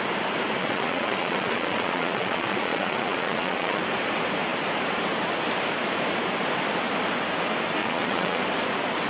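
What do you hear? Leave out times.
Large waterfall pouring, a steady, unbroken rush of falling water.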